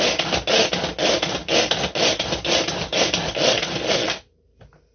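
Pull-cord manual food chopper chopping onion: the cord is yanked again and again, about two to three pulls a second, each one a whirring rasp of spinning blades through the onion. The pulling stops suddenly about four seconds in, and a light tap follows near the end.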